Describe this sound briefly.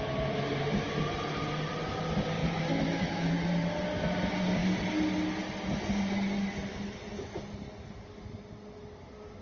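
ScotRail Class 385 electric multiple unit running past with its wheels rumbling on the rails and a whine that rises steadily in pitch as it gathers speed.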